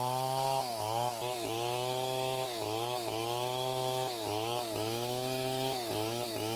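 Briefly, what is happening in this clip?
Power saw machine cutting through timber.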